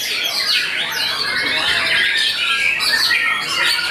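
Several caged white-rumped shamas (murai batu) singing at once, a dense, unbroken mix of overlapping quick whistled sweeps and chattering phrases.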